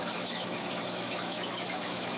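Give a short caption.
Aquarium water trickling and dripping, with many small irregular ticks over a steady low hum.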